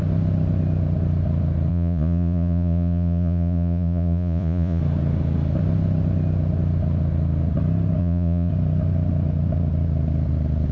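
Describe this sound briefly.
Yamaha MT-07 parallel-twin motorcycle engine running under way, heard from the rider's seat.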